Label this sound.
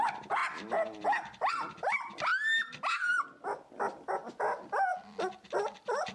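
puppy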